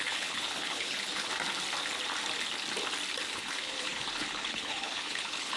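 A steady sizzling hiss of frying, with a few light clicks as a metal spatula scrapes catfish curry out of a pan onto a plate.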